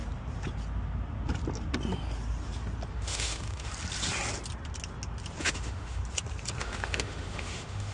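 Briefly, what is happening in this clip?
Papers, a cloth manual wallet and plastic bags being shuffled and rustled, with scattered light clicks and knocks of plastic trim, over a steady low hum.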